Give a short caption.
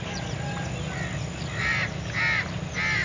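Waterfowl calling, many short calls repeated through the whole stretch, over a steady low rumble.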